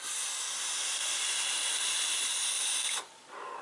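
A long drag on a vape mod: a steady hiss of air drawn through the atomizer for about three seconds that stops abruptly, then a softer breath out of the vapour.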